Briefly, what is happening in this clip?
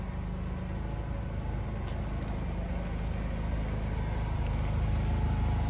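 Motor vehicle engine running, growing gradually louder.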